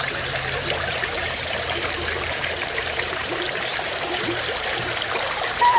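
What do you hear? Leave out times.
Fountain water running steadily into a shallow pool, a continuous trickling rush.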